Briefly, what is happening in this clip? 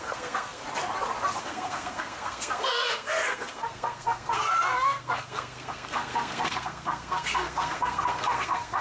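A large flock of chickens clucking continuously, many birds calling over one another in quick repeated clucks.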